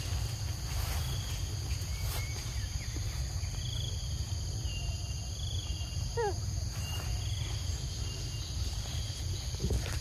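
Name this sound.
insects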